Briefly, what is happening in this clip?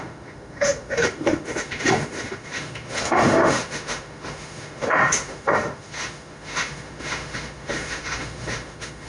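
Scattered knocks and clatter of kitchen things being handled.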